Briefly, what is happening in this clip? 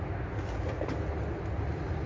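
Steady low outdoor rumble.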